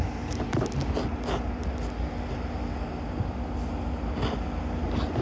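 Low, steady rumble of wind on the microphone mixed with the faint drone of distant approaching diesel freight locomotives, with a few light clicks about a half and one and a half seconds in.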